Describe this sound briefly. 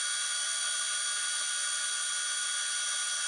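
Metal lathe machining a cast brass ingot.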